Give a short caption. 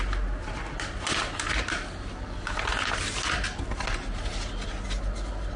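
Irregular handling noises.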